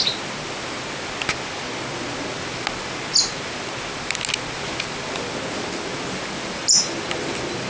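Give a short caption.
Pacific parrotlet calling.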